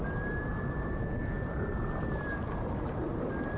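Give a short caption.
Underwater cetacean calls.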